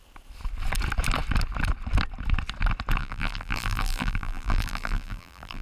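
Chocolate Labrador running, heard through a camera strapped to its back: a quick, irregular run of thuds and knocks from its paw falls and the jolting camera mount. It starts about half a second in and eases off near the end.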